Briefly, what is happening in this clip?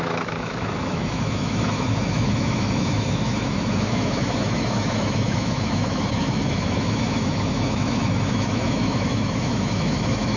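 Bell 407 helicopter running on the ground: its single turboshaft engine whines high and steady over the beat of the turning four-blade rotor.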